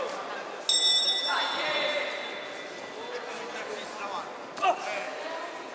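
Boxing ring bell struck once about half a second in, ringing on and fading over a couple of seconds as the round starts, heard over voices in a reverberant hall.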